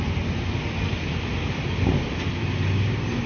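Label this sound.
road traffic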